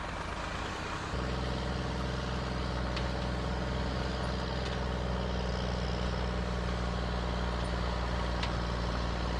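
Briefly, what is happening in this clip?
Diesel engine of heavy earthmoving machinery running steadily.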